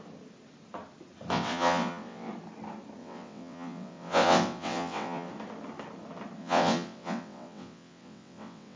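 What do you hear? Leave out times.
Plastic ball-track cat toy clattering as a kitten bats the ball around its circular track, in four short rattling bursts with quiet stretches between them.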